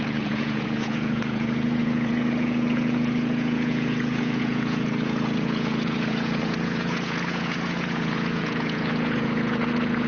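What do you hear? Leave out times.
Runoff water running and trickling over stones and grass.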